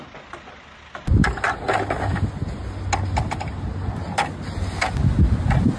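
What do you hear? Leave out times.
A mass of roof snow slides and crashes down in rushing bursts of noise.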